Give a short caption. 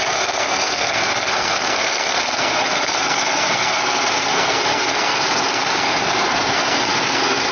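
Diesel engines of a motor grader and a crawler bulldozer running steadily under load as they cut and push soil, with a thin high whine over the engine noise.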